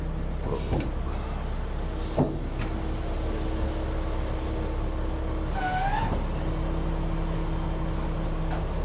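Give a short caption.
A heavy tow truck's engine running steadily.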